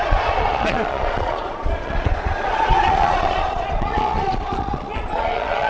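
A basketball bouncing on a hard court in irregular thumps, amid players' voices from the game.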